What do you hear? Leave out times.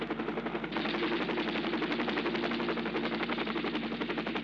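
Helicopter rotor and engine running steadily, a fast, even chopping over a low drone.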